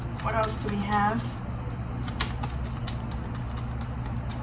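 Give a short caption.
A deck of oracle cards being shuffled by hand: a long run of light card clicks and riffles.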